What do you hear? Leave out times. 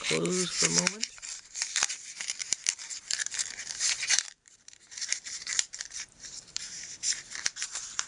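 A sheet of printer paper crinkling and rustling as it is rolled and pinched by hand into a cone for a blowgun dart.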